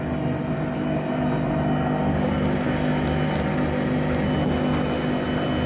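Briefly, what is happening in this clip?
Hotpoint Ariston AQ83D front-loading washing machine on its 800 rpm spin cycle: the drum and motor hum, growing louder as the spin builds.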